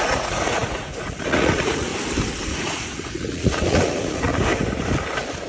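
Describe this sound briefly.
Wind rushing over the phone microphone while skiing downhill, mixed with the hiss and scrape of skis on packed, groomed snow. The noise swells and fades in waves.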